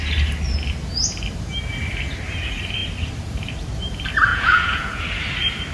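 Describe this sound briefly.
Several birds calling faintly in bushland.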